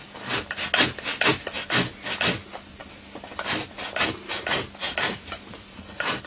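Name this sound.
hide rubbing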